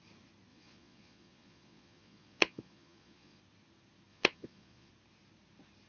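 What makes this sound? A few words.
computer mouse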